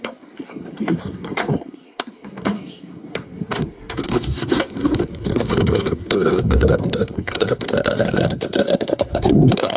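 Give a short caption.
Stick-welding arc from a 4043 aluminum electrode on a thin aluminum beer can.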